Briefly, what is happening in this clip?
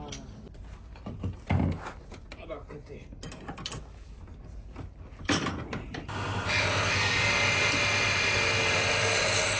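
Scattered knocks and clicks of wooden pieces.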